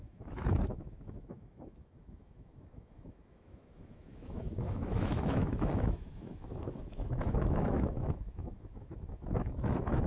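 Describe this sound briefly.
Strong, gusty wind buffeting an action camera's microphone as a rumbling roar.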